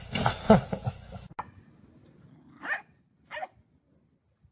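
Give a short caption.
A puppy barking in short, high yips, about six of them with pauses between.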